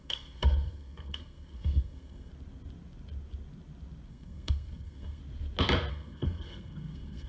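Light clicks and taps of steel tweezers on a tiny axle pin and brass wheel weight while the pin is set into a small RC axle. The clicks are scattered and irregular, with the two loudest about half a second in and about five and a half seconds in.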